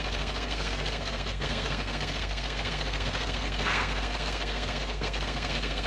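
Continuous rapid rattling of a pneumatic hammer at work. It runs steadily, with a brief sharper burst about four seconds in.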